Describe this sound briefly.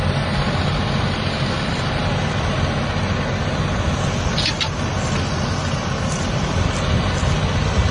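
Massey Ferguson 4707 tractor's diesel engine running steadily as it pulls a disc harrow through sandy soil.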